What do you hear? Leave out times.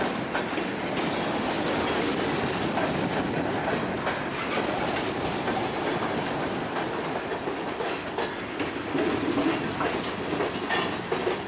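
Freight cars of a passing freight train rolling by at close range: a steady rumble of steel wheels on rail with a constant clickety-clack over the rail joints.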